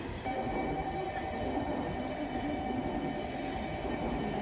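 KTX high-speed train rolling past alongside the platform: a steady rumble of wheels on rail, with a steady high whine that sets in about half a second in and stops near the end.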